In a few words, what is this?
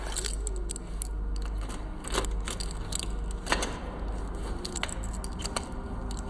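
glass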